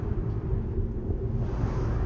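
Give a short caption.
Steady low rumble of travel.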